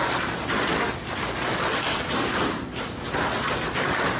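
Running feet thudding and scuffing on foam floor mats as two people sprint back and forth in shuttle runs, irregular footfalls with louder thuds about two and four seconds in.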